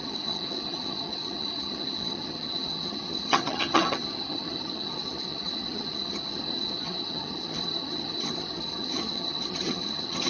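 Besta SK-520S CNC wood rotary cutting (veneer peeling) machine running: a steady machine noise with a steady high whine, and a short cluster of knocks about three seconds in.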